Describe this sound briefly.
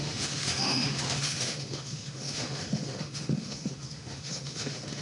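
Strong wind buffeting a pop-up camper, heard from inside: a steady rush with irregular flapping and rattling of the canvas and a few sharp knocks.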